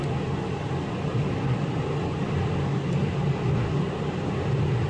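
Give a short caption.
Steady road noise heard inside a moving car on a wet highway: engine and tyres running at cruising speed.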